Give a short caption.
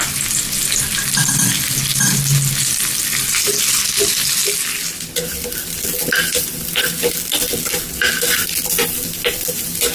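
Eggplant wedges frying in hot oil in a nonstick wok.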